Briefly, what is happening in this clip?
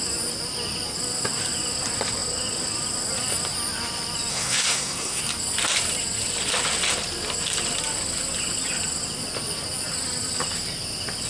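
A steady high-pitched drone of insects.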